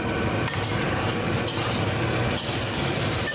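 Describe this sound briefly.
Tofu slices frying in hot oil in a steel wok, sizzling and crackling steadily as they crisp, with a metal spatula now and then knocking and scraping against the wok as the pieces are turned.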